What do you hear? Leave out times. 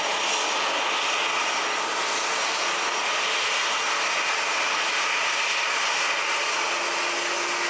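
Boeing 737 airliner's twin jet engines running at low thrust as it taxis in: a steady, continuous jet rush and whine.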